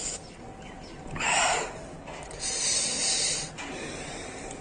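A man breathing hard through his nose and mouth against the burn of a Carolina Reaper chili. There is a short snort-like puff of breath about one and a half seconds in, then about a second of hissing breath through the mouth.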